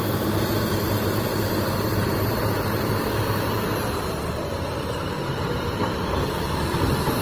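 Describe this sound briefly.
BEML crawler bulldozer's diesel engine running steadily under load as the dozer works the ore pile.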